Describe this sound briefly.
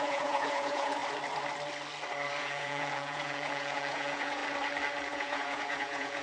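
Handheld stick blender running steadily in a small cup of cold-process soap batter: a steady motor hum over liquid churning as the batter is mixed to trace.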